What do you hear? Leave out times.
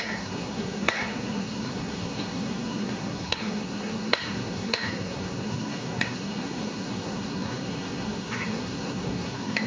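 A hand hammer striking red-hot steel on the horn of an anvil in light, irregular blows, the small piece held in tongs.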